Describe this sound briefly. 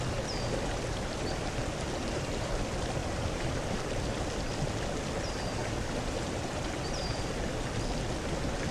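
Steady rushing noise like flowing stream water.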